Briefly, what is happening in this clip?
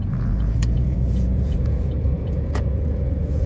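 Car being driven, heard from inside the cabin: a steady low rumble of engine and road noise, with a few light clicks.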